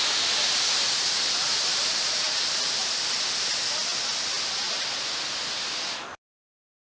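A large waterfall pounding into its plunge pool: a loud, steady rush of water. The sound turns brighter and hissier a moment in, then cuts off suddenly to silence near the end.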